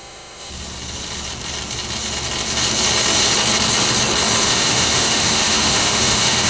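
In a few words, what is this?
hiss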